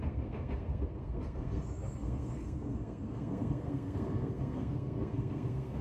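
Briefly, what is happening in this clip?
A Seibu Railway train running, heard from inside the car: a steady rumble of wheels on rail with a steady hum and a few faint clicks.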